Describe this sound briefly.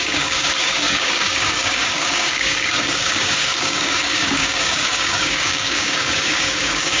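Marinated chicken thighs sizzling steadily as they fry in oil in a metal wok on a gas burner, with a few light knocks of the chopsticks turning the pieces.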